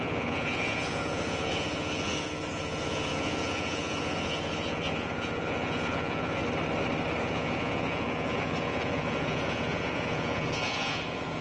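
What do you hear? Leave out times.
Homemade circular saw bench with a large blade running steadily while ripping coconut-wood boards.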